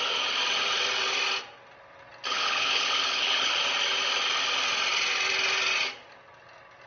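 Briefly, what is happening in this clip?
A 3/8-inch bowl gouge cutting the inside of a spinning wooden bowl blank on a lathe, hollowing the interior.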